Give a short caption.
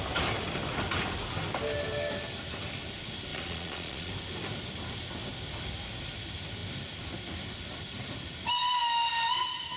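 Narrow-gauge train rolling past close by, its wheels rumbling and clicking over the rail joints.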